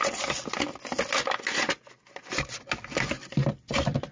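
A Hot Wheels mystery model's blind-bag package being torn and crinkled open by hand, in quick rips and rustles, with a short pause about halfway through before more handling.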